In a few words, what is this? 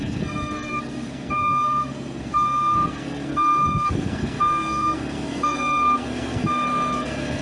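backup alarm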